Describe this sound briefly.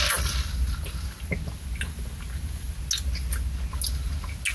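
A person drinking through a straw and chewing strawberry popping boba, with a few soft, short mouth clicks and pops scattered through it over a low steady hum.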